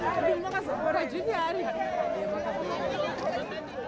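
Several voices chattering over each other, with one long held tone sliding slowly downward through the middle.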